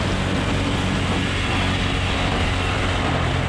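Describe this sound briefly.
Motorcycle engine running steadily while riding, with wind and road noise on the bike-mounted camera.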